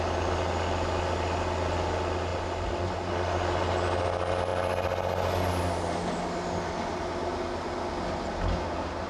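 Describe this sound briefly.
Lifted restomod Chevrolet pickup truck driving on the road: a steady low engine drone with road noise.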